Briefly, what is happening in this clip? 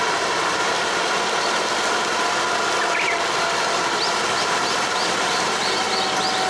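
Farm tractor's diesel engine running steadily while it pulls a Kobashi 3 m puddling harrow through a flooded rice paddy. Short runs of high chirps come in several times over the engine.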